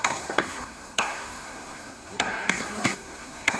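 Axe splitting firewood: several sharp chopping strikes on wood, unevenly spaced.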